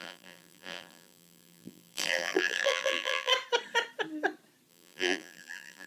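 A burst of laughter: a quick run of about ten high-pitched ha-ha pulses lasting about two seconds, starting about two seconds in. Faint breathing sounds come before and after it.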